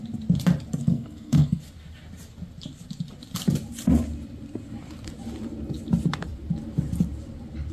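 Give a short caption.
Bengal kittens scampering and pouncing on a bare board while playing: irregular soft pattering and scuffs of paws.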